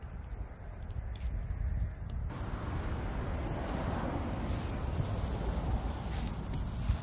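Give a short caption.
Wind buffeting a handheld phone microphone in a steady low rumble, with footsteps and light handling noise as the person filming walks through grass.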